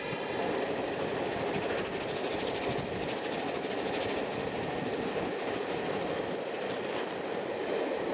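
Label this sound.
steam train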